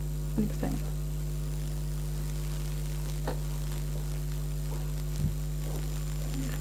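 Steady electrical mains hum in the sound system, with a few faint knocks scattered through it.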